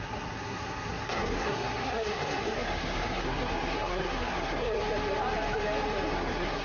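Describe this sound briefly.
A vehicle engine idling, a steady hum under faint indistinct voices.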